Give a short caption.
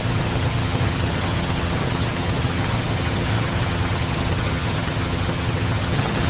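Steady electrical mains hum mixed with hiss and static.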